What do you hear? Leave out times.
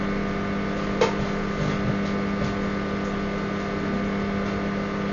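Microwave oven running with a steady electrical hum, and a few sharp crackles from the computer circuit boards burning and arcing inside.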